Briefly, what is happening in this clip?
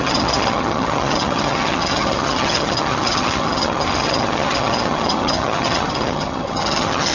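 Cab noise of a diesel motorhome on the move: a steady rumble and hiss of engine, tyres and wind.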